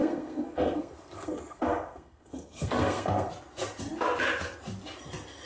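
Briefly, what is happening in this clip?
Irregular knocks and clatter of dishes.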